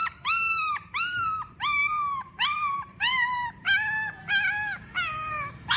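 A dog yipping over and over, about a dozen short high-pitched yelps at roughly two a second, each arching up and down in pitch. The last one, near the end, sweeps up higher.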